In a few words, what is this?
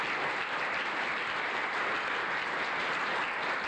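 applause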